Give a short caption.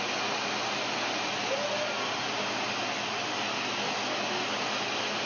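Steady rush of air from the shower-head nozzle of a Build-a-Bear bath station, blowing over a plush toy's fur.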